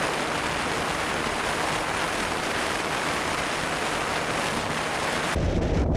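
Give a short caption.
Wind rushing over the microphone of a motorcycle at speed.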